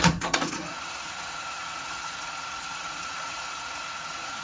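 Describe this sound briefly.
Sony ES cassette deck's tape transport clicking and clunking as rewind is engaged.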